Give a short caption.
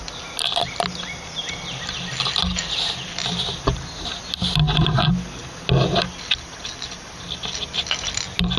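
Handling noise on a body-worn camera: irregular knocks, clicks and cloth rubbing against the microphone as the camera shifts against a shirt.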